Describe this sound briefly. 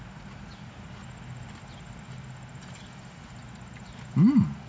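Biting into a raw purple UFO pepper.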